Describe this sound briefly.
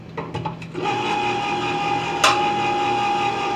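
Clattering and knocks as a can and utensils are handled.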